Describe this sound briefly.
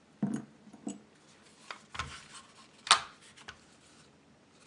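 Clicks, clinks and knocks of small gun parts being handled and set down during disassembly.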